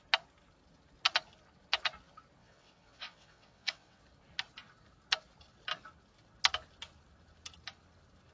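A spinning reel handled in the hand, making a string of light, sharp clicks at irregular intervals, often in pairs, about two a second.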